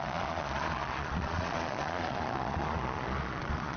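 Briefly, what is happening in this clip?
Road traffic passing on a highway.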